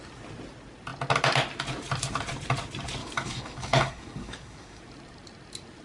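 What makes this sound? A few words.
laptop parts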